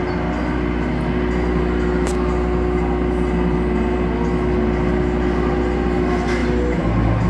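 Compact excavator's diesel engine running steadily, with a couple of short clicks over it; its low note changes about six and a half seconds in.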